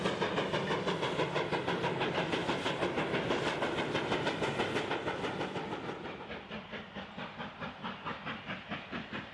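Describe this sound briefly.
GWR Manor class 4-6-0 steam locomotive No. 7822 Foxcote Manor running past under steam with its train, its exhaust beating in a fast, even rhythm.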